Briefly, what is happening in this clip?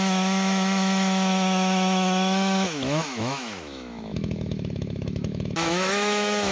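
Echo CS-620P two-stroke chainsaw running at full throttle while cutting wood, its engine note holding steady under load.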